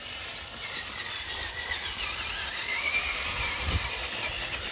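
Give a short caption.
Small electric motor and gearbox of a radio-controlled dump truck whining, its pitch wavering up and down with the throttle.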